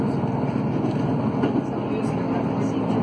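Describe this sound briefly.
Running noise of a passenger train heard from inside the carriage as it crosses a steel railway bridge: a steady rumble with faint hums and a few light clicks.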